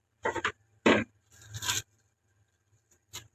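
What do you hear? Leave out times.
Short bursts of rustling and tearing from food being handled while a sandwich is put together, in three groups.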